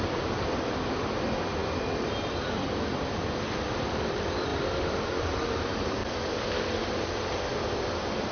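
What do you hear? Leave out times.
A steady rushing noise.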